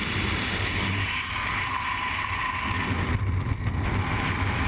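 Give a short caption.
Steady rumble of a Cessna Caravan's turboprop engine and wind through the open jump door in the cabin.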